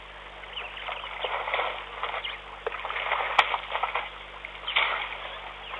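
Water and mud splashing and sloshing in irregular bursts as African elephants wade and wallow in a muddy waterhole, with one sharp click about three and a half seconds in.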